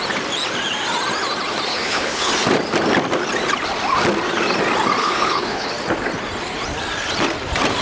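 A pack of 2WD RC short course trucks racing: the high-pitched whine of their electric motors rises and falls with the throttle, and several whines overlap. A few sharp knocks cut through.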